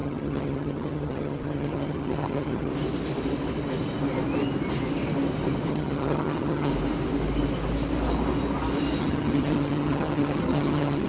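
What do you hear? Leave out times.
Red Deutsche Bahn electric multiple-unit train running past close by over the station tracks: a steady rumble of wheels on rail.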